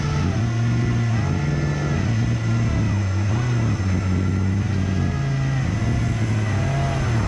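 The HP server fans of a 3D-printed RC hovercraft running hard as it drives: a loud, steady whine whose pitch steps up and down as the throttle changes.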